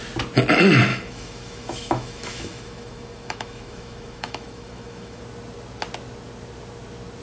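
A handful of faint, irregularly spaced clicks, as from a hand working a small device, over a steady low hum. A short vocal sound comes about half a second in.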